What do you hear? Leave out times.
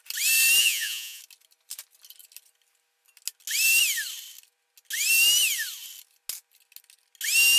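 Metalworking power tools in quick succession. First come short bursts that each rise and fall in pitch.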